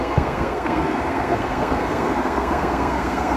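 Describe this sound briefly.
Siemens Charger SC-44 diesel locomotive idling with a steady hum while standing with its train.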